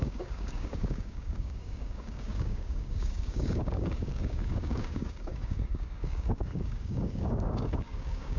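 Mountain bike riding over a wet dirt woodland trail: wind buffeting the microphone and tyre rumble, with the bike rattling and knocking over bumps.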